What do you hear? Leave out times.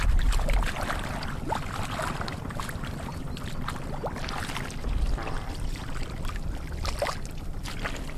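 Hands splashing and sloshing in shallow muddy water while groping for fish, with many short splashes scattered throughout. A low rumble comes and goes underneath.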